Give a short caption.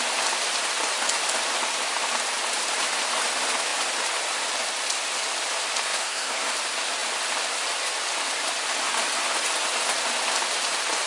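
Soft rain falling steadily: an even hiss with scattered faint drop ticks.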